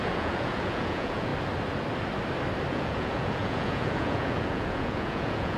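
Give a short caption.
Ocean surf breaking and washing ashore: a steady rushing hiss that slowly swells and eases.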